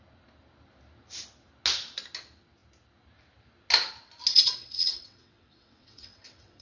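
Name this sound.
bottle opener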